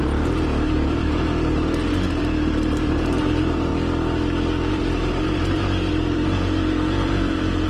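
Honda CRF250F's air-cooled single-cylinder four-stroke engine running steadily under way on a dirt trail, holding an even pitch without big revs.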